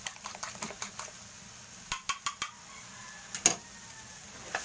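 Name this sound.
stir-frying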